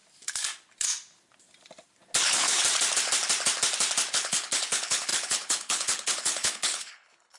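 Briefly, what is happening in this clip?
AR-15 carbine fitted with a CMMG .22 LR conversion kit, fired semi-automatically as fast as the trigger can be pulled.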